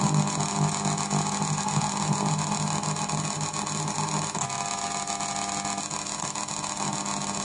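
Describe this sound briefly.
Interference noise from an MP3 player module wired into a cassette deck's amplifier and speakers: a faint, steady hum mixed with several fixed higher tones, broken by a few short clicks. It is the sign of a ground loop between the module's power supply and the deck's audio ground, as the builder thinks.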